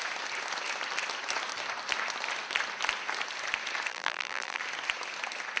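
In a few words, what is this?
audience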